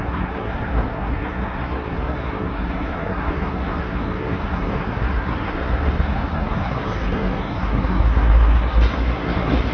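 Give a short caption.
Steady road-traffic noise from a busy multi-lane interchange: a low rumble of many engines and tyres.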